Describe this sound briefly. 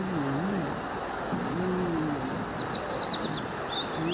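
Steady rush of a waterfall.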